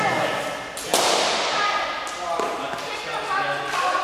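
Two sharp knocks that ring out in a large echoing hall, one at the start and a second, louder one about a second in, over background voices.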